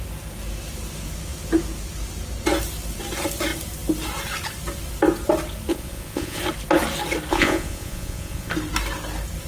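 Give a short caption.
Whole spices and ground masala frying in hot oil with a faint sizzle, while a spoon stirs them and knocks against the pan in scattered short clacks.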